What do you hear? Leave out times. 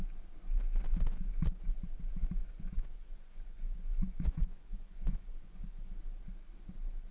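Continuous low rumble and buffeting from the camera riding along on a bicycle over a rough gravel trail: wind on the microphone and tyre rumble, with many irregular thuds as the bike jolts over stones and ruts.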